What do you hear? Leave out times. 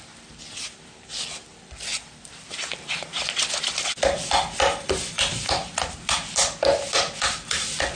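Silicone spatula stirring flour into a wet batter in an earthenware bowl.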